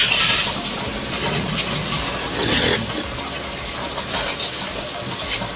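Pressure-washer water spray hissing against a scooter, swelling in gusts about half a second in and again around two and a half seconds in, over a steady low hum.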